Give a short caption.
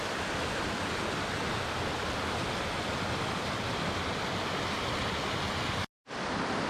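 Kurokuma Falls and the rocky stream below it.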